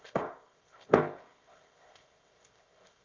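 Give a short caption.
Silicone spatula stirring a thick flour-and-water sourdough starter mix in a glass bowl: irregular soft scraping and sticky smacks.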